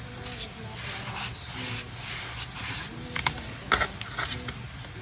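Foam sponge brush rubbing a coat of liquid sealer over a glued vintage paper page, faint and scratchy. A couple of light taps come a little after the middle.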